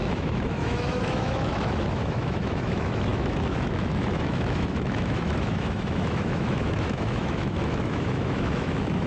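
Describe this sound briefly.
Loud wind buffeting on the microphone at an open car window at highway speed, over the engine noise of Nissan GT-R R35s running hard.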